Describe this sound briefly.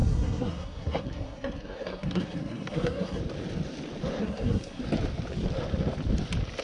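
Mountain bike riding over a dirt trail: tyre noise over the ground with the bike rattling and knocking over bumps, and wind buffeting the handlebar camera's microphone.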